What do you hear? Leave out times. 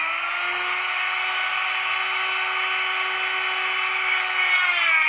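Dremel rotary tool with a 1-inch cutoff wheel cutting 1/8-inch smoked plexiglass: a high motor whine over a gritty cutting hiss.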